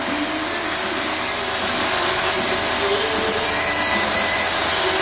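Gravity-feed airbrush hissing steadily with compressed air as it sprays black paint.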